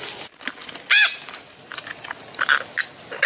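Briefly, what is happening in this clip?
Psittacula parakeets squawking: a series of harsh calls that arch up and down in pitch.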